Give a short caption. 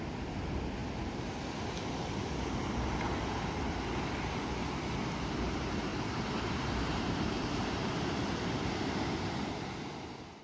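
Ocean surf breaking and washing up a sand beach, with wind rumbling on the microphone.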